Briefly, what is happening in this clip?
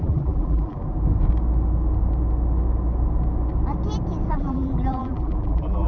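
Car engine and road noise heard from inside the cabin while driving: a steady low rumble.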